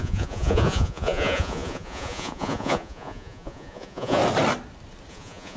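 Rustling, scraping and light knocking of packing material and parts being handled in a shipping crate, with a louder rustle about four seconds in.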